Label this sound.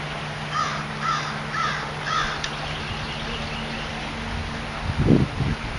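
bird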